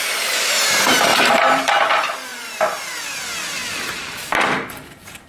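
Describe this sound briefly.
Woodworking machines at work on wooden boards, in several separate bursts.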